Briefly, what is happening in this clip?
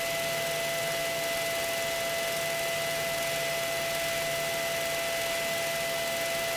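Steady hiss with a constant electrical hum and whine, cutting in abruptly and holding an even level, as heard through a light aircraft's headset and intercom audio feed in flight.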